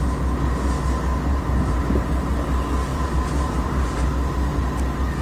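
GE AC4400CW (CW44AC) diesel-electric locomotive pulling away from a standing start, its 16-cylinder diesel engine working under load with a deep, evenly pulsing beat and a steady whine above it.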